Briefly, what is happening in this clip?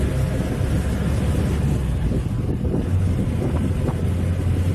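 Motor vehicle's engine running at a steady speed with road noise, heard from inside the moving vehicle, with occasional knocks.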